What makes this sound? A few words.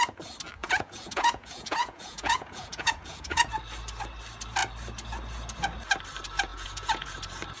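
oil extractor pump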